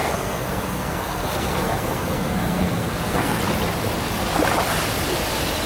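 Small waves lapping on the lakeshore in a few soft splashes, the clearest about three quarters of the way in, over a steady outdoor hiss and a faint low hum in the first half.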